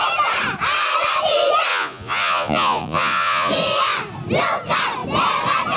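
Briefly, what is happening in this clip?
A large crowd of young schoolchildren shouting together, loud and continuous, with many voices overlapping.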